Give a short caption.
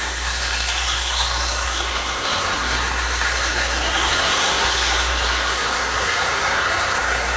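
Ariens Mammoth's engine running steadily with a whine as it pushes wet snow with its V-plow.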